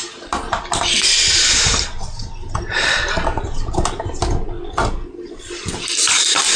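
Small screwdriver clicking and scraping against the plastic case of an XM-18 incubator controller as the screws on its back are taken out, with rustling handling noise and scattered sharp clicks.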